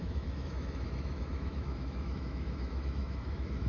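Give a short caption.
Norfolk Southern GP38-2 diesel locomotive, a 16-cylinder EMD two-stroke, hauling a local freight train past with a steady low engine rumble.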